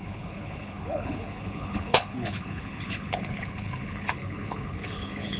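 A steady low engine hum at idle, with scattered sharp clinks and knocks of dishes and utensils at a roadside snack stall, and faint voices.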